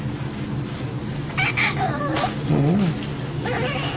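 A newborn baby gives a few short, squeaky whimpers about halfway through, over a steady low hum.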